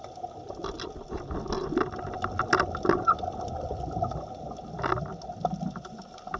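Underwater sound on a scuba dive, picked up by a camera in a waterproof housing: a steady hum with scattered clicks and crackling. The crackling is densest about three seconds in and again about five seconds in.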